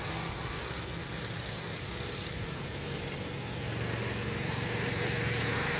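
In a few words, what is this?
vehicle engine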